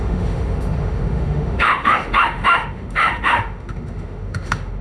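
A dog barks five times in quick succession, about two seconds in, with light clinks of a spoon and fork against a plate around it.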